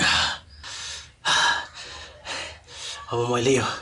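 A man gasping, taking about four sharp breaths through the open mouth against the burn of triple-spicy noodles, with a short vocal sound near the end.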